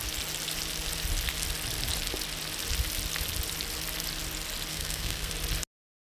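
Shrimp sizzling in a pan of bubbling oil over charcoal: a steady hiss with small pops and crackles. It stops abruptly about five and a half seconds in.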